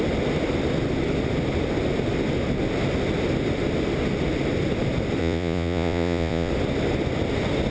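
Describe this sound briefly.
Helicopter's rotors and motor running steadily, heard from a camera mounted on it, with wind rushing over the microphone.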